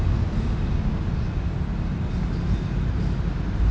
Nangang Park, Taipei - Frogs calling
Frogs calling, Rode NT4+Zoom H4n
南港區, 台北市 (Taipei City), 中華民國